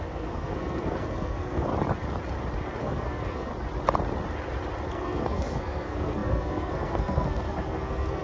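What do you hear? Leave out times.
Zero 10 electric scooter riding along a tarmac path. Wind rushes over the microphone and the tyres rumble, under a faint steady hum from the hub motor that drifts slowly in pitch. There are a few sharp knocks from bumps along the way.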